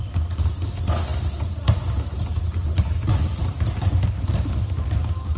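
Several basketballs being dribbled on a hardwood gym floor at once, an irregular patter of bounces, with short high squeaks from sneakers and a steady low hum underneath.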